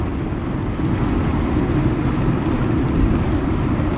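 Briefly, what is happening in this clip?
Outdoor river ambience: wind on the microphone and small waves.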